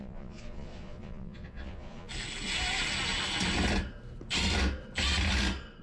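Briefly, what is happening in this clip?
Cordless drill-driver driving screws into a bent metal return-air grille.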